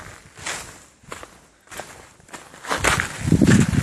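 Footsteps on loose volcanic sand and stones: a few faint steps at first, then louder, rougher steps from about three seconds in.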